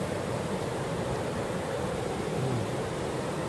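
Steady rushing of a river waterfall, an even roar of falling water.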